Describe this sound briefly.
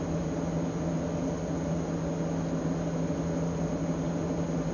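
Steady low hum with an even hiss behind it, unchanging throughout, like a fan or other running appliance in the room.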